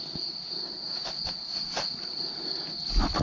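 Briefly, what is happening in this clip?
A steady, high-pitched insect trill carries on throughout, over scattered small clicks from hands handling the rod, reel and a small lure.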